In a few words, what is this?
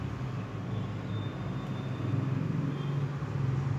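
hum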